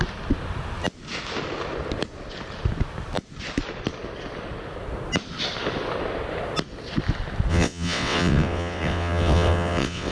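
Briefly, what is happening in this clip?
Fireworks going off one after another.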